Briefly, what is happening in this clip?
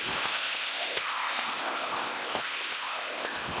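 Heavy rain falling steadily, a dense even hiss.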